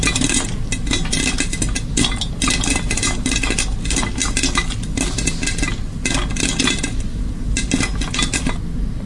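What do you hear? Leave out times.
Popcorn popping.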